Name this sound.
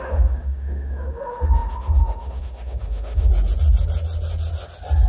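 charcoal drawing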